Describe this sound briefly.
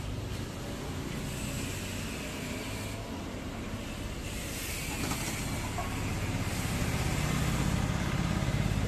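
Hot oil sizzling steadily in a kadai during deep-frying, with a low rumble underneath.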